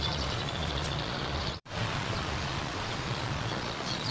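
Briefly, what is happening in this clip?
Outdoor garden ambience: small birds chirping now and then over a steady low rumble.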